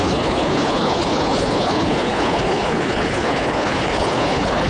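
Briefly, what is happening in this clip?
Ocean surf and wind at the shoreline.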